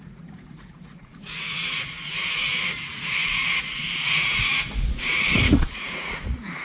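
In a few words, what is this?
reeds rustling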